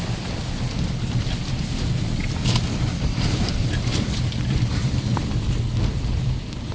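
Vehicle driving slowly along a rough dirt track, heard from inside the cab: a steady low engine and road rumble, with a few short knocks along the way.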